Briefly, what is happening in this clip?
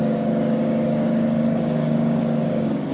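Mitsubishi Fuso tanker truck's diesel engine running as the truck backs down a steep hill it could not climb, its note slowly rising and falling.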